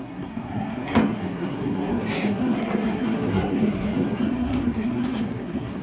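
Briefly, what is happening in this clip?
Norwood LM2000 manual bandsaw mill head being pushed along its steel track.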